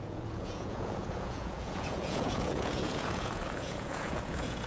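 Leaf spring pack of a 2006 Toyota Tacoma creaking as the truck crawls slowly over a snowy trail, loudest about halfway through, over a steady rumble of engine and tyres.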